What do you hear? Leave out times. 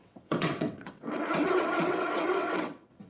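A black desk telephone being picked up and worked. A run of knocks and clicks comes as the handset is handled.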